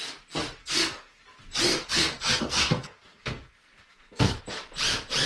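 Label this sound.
wood board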